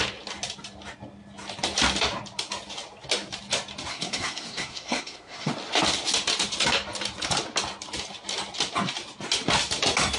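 A flat mop pad swishing back and forth across a wooden floor while a corgi tussles with it, with scrabbling and sharp clicks between the swishes.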